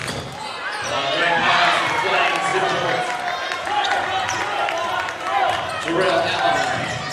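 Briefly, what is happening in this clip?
A basketball bouncing repeatedly on a hardwood gym floor during play, with players' and spectators' voices calling out and echoing in the hall.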